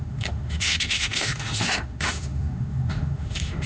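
Paper pages of a printed booklet rustling and sliding under the hand as a page is turned: a series of short, crisp rustles.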